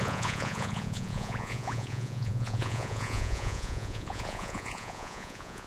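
A kayak being paddled through moving water, with the paddle blades making irregular splashes and drips.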